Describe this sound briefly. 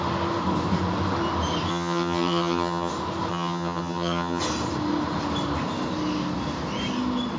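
Amsterdam GVB tram pulling away from a stop, heard from inside.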